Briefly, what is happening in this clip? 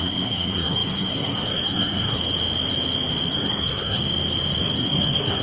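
Night insect chorus: a steady, high-pitched shrill held on one pitch, with a faint low hum beneath.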